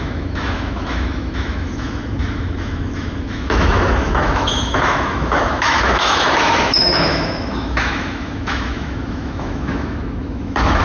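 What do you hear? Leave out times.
Table tennis rally.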